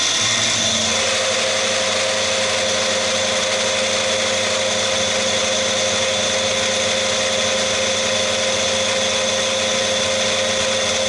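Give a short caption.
Cormak ZX 7045 geared-head mill-drill running steadily with an end mill cutting down the face of an aluminium block.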